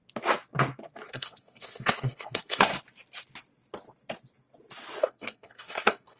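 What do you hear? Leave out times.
Trading-card boxes and packs being handled and opened by hand: irregular rustling, scraping and tearing of cardboard and wrappers.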